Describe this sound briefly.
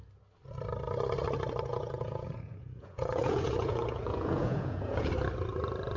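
Lion roaring: three long, deep roars in a row.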